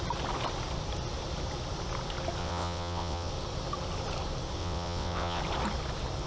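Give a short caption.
Double-bladed kayak paddle stroking through river water, with small splashes and drips from the blades and a steady low rumble underneath.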